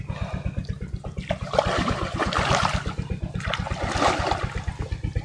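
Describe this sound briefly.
Water splashing and dripping in loud surges as a gill net is hauled out of a pond with fish caught in it, over a steady, fast low throbbing.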